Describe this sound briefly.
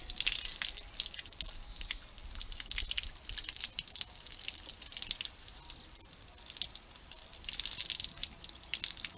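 Water from a garden hose spraying onto a horse's legs and splashing on wet paving stones: a steady hiss with scattered drips and splashes.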